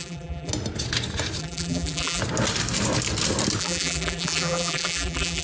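Crinkling and rustling of greaseproof paper and plastic as a stack of paper-layered raw parathas is handled and lifted from a plate, with a sharper crackle about four and a half seconds in.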